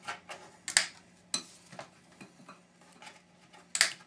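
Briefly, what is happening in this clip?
Metal parts of a dismantled electric motor clinking and clattering as they are handled, a string of sharp knocks at irregular spacing.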